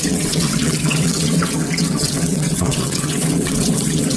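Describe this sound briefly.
An oven door pushed shut with a knock, a few quieter knocks.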